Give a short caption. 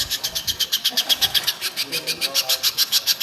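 Little spiderhunter (pijantung pisang) giving a long, rough, rapid chatter.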